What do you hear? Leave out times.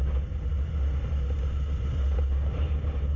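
Sport motorcycle riding at a steady road speed: a Yamaha YZF-R3's parallel-twin engine running under heavy wind rumble on the bike-mounted microphone.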